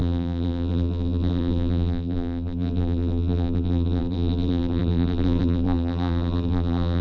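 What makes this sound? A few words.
motorcycle engine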